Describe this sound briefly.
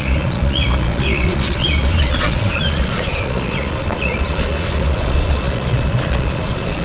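A dog rolling and squirming on its back in grass while mouthing a rubber ring toy: rustling and soft chewing over a low rumble.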